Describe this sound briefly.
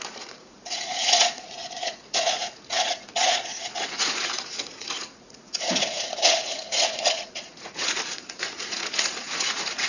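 Dried guava leaves and a plastic bag crinkling and crackling as the leaves are handled and dropped into a glass jar.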